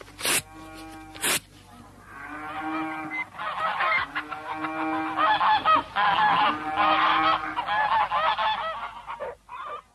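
Two short rips near the start, then a flock of geese honking and cackling, several calls overlapping and growing busier toward the end.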